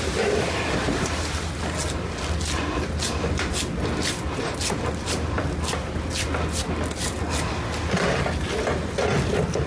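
Hands patting and pressing raw ground-meat meatloaf mixture into a glass loaf pan: a string of soft, quiet pats and squishes, with one louder thump about eight seconds in.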